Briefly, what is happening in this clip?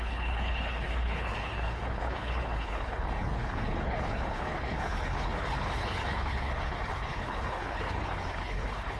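City traffic noise heard from a moving bicycle, with wind buffeting the camera microphone as a steady low rumble.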